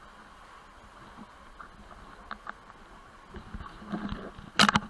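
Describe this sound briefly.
Sea water sloshing and lapping among rocks close to the camera.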